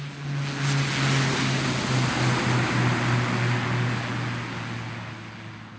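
Jet airliner passing close by: a broad rush of engine noise swells for about two seconds and then slowly fades, over a low steady hum that dips slightly in pitch as it goes past.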